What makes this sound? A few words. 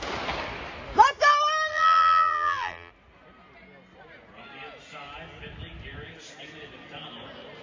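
starting gun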